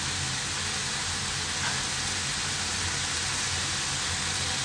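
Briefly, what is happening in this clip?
Sliced mushrooms sizzling steadily in a frying pan as they brown, with a low steady hum underneath.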